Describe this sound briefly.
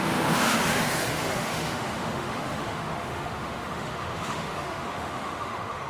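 Street traffic.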